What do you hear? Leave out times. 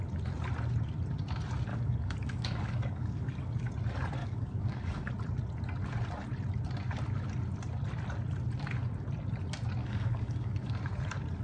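Hands squishing and squelching diced chicken, sliced onion and an oily yogurt marinade in a stainless steel bowl: irregular wet squelches following one another throughout, over a steady low hum.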